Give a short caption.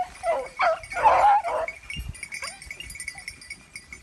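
A pack of running hounds baying on a rabbit's trail, many voices overlapping.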